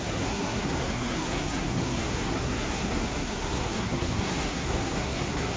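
Floodwater rushing through the openings of a concrete sluice gate: a steady, unbroken noise of churning white water pouring over and between the gate piers.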